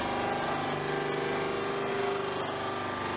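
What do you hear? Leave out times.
Electric wood-log sawdust grinder running under load, chewing wood into sawdust: a loud, steady machine hum with short bursts of crackling now and then.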